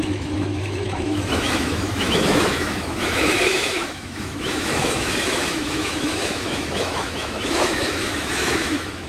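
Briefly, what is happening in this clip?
Electric wood lathe running while a turning tool cuts into the spinning wooden piece, a rough scraping hiss with crackling chatter as shavings come off.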